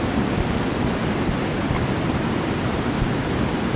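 Steady, even hiss of recording background noise, with no voice, in a pause between sung phrases.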